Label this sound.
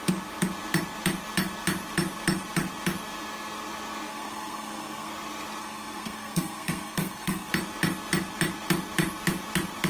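hammer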